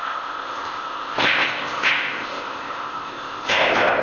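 Carom billiard shot: sharp clicks of the cue striking the ball and of the balls hitting each other, four in all. Two come about half a second apart near the middle and two close together near the end, each with a short ringing tail.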